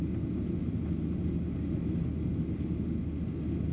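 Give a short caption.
Steady, low engine and airflow noise inside the passenger cabin of a Boeing 737 Next Generation climbing after takeoff, from its CFM56-7B turbofan engines.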